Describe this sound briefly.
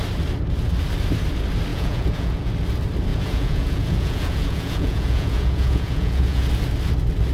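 Hurricane wind and driven rain.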